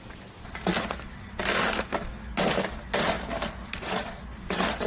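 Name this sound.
charcoal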